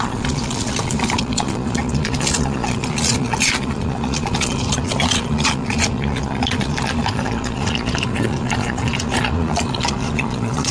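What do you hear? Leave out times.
Dalmatian eating dry kibble and cabbage from a bowl: irregular crunches and clicks of chewing and of its muzzle against the bowl, over a steady low hum.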